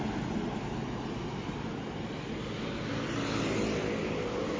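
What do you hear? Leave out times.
Highway traffic passing close by: trucks and cars rushing past in a continuous stream.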